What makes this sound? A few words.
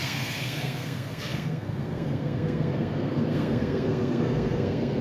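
train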